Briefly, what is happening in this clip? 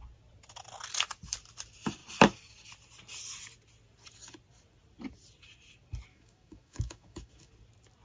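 Scrap paper being handled for collage: scattered rustling and light clicks, with paper tearing.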